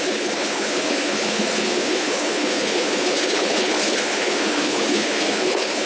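Steady rushing of wind and rain on a ship's open deck, with a faint low hum beneath it and a couple of small knocks near the end.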